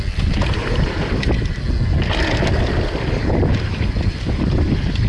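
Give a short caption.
Transition TR11 downhill mountain bike ridden fast down a dirt singletrack: wind rushing over the camera microphone and tyres rolling on dirt, with frequent knocks and rattles from the bike as it hits bumps.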